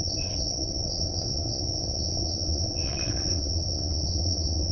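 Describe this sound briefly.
Steady high-pitched chorus of night insects.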